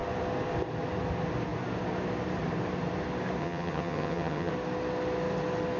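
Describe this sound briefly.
A steady machine hum with a constant tone, running evenly throughout at an unchanging level.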